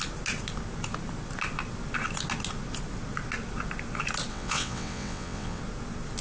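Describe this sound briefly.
Small plastic stacking cups clicking and clacking against each other as they are stacked and unstacked by hand, in irregular sharp clicks.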